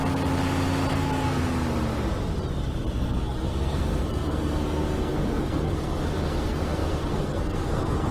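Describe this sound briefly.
Powered parachute's engine and propeller running in flight, with wind rush.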